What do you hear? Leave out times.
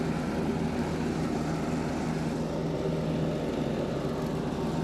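John Deere 445 garden tractor's engine and mower deck running steadily while cutting wet, tall grass.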